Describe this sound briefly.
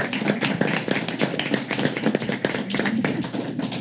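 A small group applauding.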